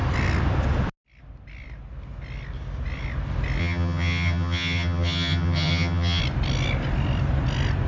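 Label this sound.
footsteps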